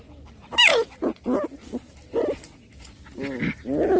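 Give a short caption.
Puppies play-fighting and vocalizing.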